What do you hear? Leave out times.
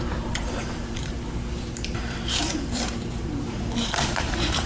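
Cheeto Puffs snack bag crinkling and cheese puffs crunching as they are grabbed and eaten fast, in scattered short bursts over a faint steady hum.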